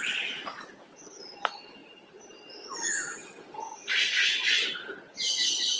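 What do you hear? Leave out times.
Birds chirping and calling: repeated bursts of rapid, high-pitched notes with short pauses between them.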